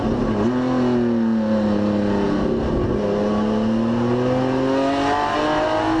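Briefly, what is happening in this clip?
1973 BMW 3.0 CSL Group 2 race car's straight-six at racing speed, the revs climbing and dropping with each gear change.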